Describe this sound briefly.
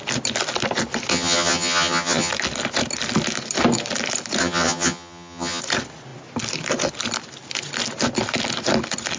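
Hands kneading, folding and squeezing thick glossy slime, giving a dense, fast run of sticky clicks and crackling pops.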